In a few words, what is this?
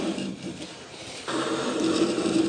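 hand plane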